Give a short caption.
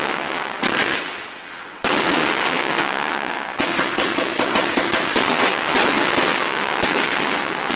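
A Gemstone Thunder Dragon 62-shot, 30 mm consumer firework barrage cake firing: rapid volleys of launch shots and crackling bursts in several runs that start abruptly and fade.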